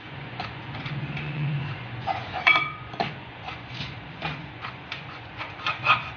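Steel spoon scraping and tapping against a metal pan while stirring sugar into dry milk powder, with scattered sharp clinks and one clink that rings briefly about two and a half seconds in.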